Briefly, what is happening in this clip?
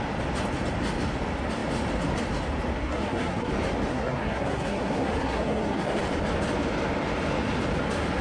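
Freight train of open-top goods wagons rolling past, with a steady rumble of wheels on rail and clacking as the wheels cross the rail joints.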